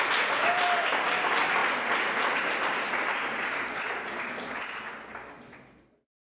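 Audience applauding, dying away over the last couple of seconds and cutting off abruptly near the end.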